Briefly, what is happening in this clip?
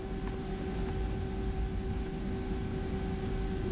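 Boeing 757-200's jet engines at takeoff power during a takeoff, heard from a window seat inside the cabin.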